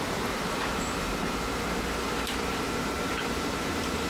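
Glass beer bottle turned in gloved hands over a flame: a few faint, scattered clicks, the sharpest about two and a half seconds in, over quiet steady background noise.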